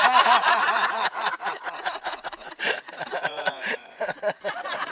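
A group of people laughing and chattering over one another, loudest in the first second and a half, with many short clicks throughout.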